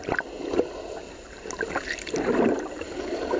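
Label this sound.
water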